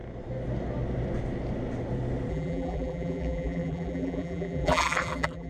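Self-serve soda fountain dispensing into a large paper cup over a steady low hum, with a short loud rush of noise about four and a half seconds in.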